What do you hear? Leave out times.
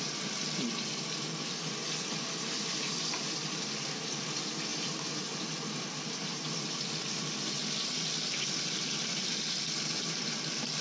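Flour-coated chicken pieces deep-frying in a pan of hot oil, giving a steady, unbroken sizzle.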